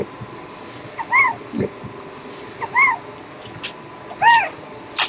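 Young puppies squeaking while nursing: three short squeaks, each rising and falling in pitch, with a couple of low grunts early on and a few sharp clicks near the end.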